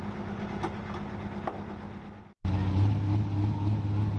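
John Deere 4255 pulling tractor's diesel engine idling, with two short clicks, fading out about two and a half seconds in. After a brief cut to silence, a modified pro stock pulling tractor's diesel engine idles with a steady, deeper drone.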